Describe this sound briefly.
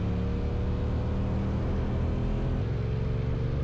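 Honda NT1100's 1084 cc parallel-twin engine heard from the saddle while accelerating on the open road. Its pitch climbs and drops back again and again as it shifts up through the gears, over a steady rush of wind and road noise.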